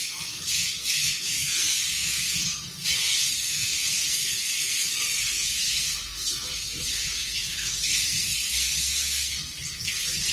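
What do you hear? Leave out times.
Steady rain falling, an even soft hiss.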